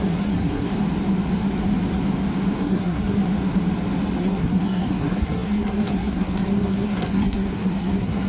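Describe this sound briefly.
Steady cabin noise inside a Boeing 737-800 taxiing after landing: a strong low drone under an even hiss.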